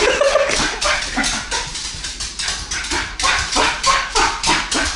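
Small dog yipping and barking in quick repeated bursts, about three a second, while it spins in circles chasing its tail, the way it reacts when excited or scared.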